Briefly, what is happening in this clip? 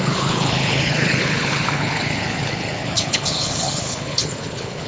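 A motor vehicle passing by.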